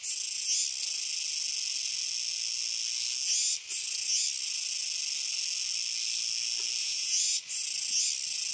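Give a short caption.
Kuroiwa tsukutsuku cicadas (Meimuna kuroiwae) singing loudly.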